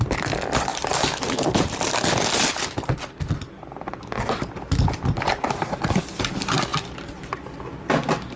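Plastic shrink wrap on a trading-card box slit with a utility knife and torn off, crinkling in dense bursts, then quieter rustling and more crinkling near the end as a wrapped card pack is pulled from the box.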